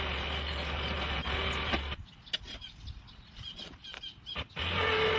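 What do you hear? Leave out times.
Craftsman lawn tractor's 17.5 hp Briggs & Stratton engine running steadily.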